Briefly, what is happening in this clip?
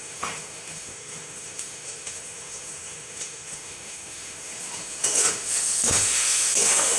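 Onions frying in a pan with a faint sizzle and a few clinks of a utensil.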